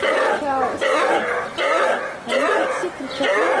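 Fallow deer calling: a string of loud, short pitched calls, about one a second. These are the contact calls by which does and their fawns find each other in the herd.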